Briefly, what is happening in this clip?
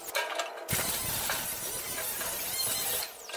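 Angle grinder with a wire wheel scrubbing slag and spatter off steel welds, heard faintly as a steady scratchy hiss that cuts out briefly a few times.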